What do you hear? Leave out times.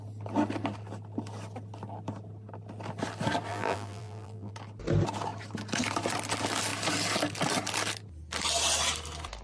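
Cardboard LEGO box and sealed plastic bags of bricks being handled, with crinkling, rustling and tearing plastic, loose bricks clicking, and a few sharp knocks.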